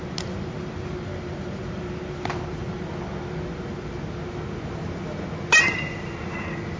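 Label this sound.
baseball bat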